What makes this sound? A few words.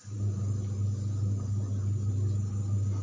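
motor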